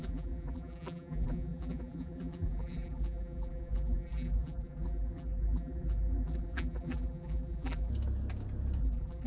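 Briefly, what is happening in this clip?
Car cabin noise while driving.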